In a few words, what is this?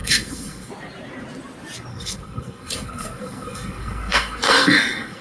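paintbrush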